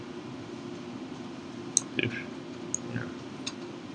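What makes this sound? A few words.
computer mouse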